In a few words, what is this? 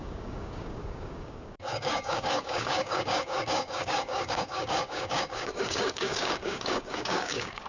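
hand saw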